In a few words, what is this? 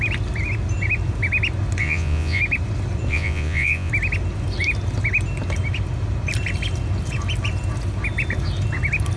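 duckling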